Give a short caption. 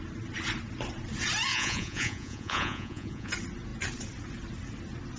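A few sharp clicks and light knocks.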